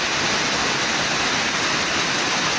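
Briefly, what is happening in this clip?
Steady, unbroken rush of flowing river water.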